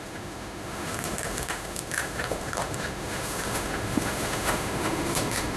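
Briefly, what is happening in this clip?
A woodchuck (groundhog) chewing and crunching food, with irregular sharp crunches and clicks.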